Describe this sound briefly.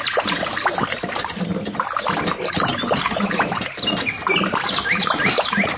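Miniature hand water pump being worked: many quick clicks and squeaks from the handle, with water trickling and splashing into a bowl.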